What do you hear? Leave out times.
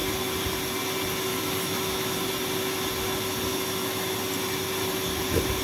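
Steady mechanical hum with one constant tone, like a motor or appliance running, with a few faint clicks of fingers against a small steel bowl.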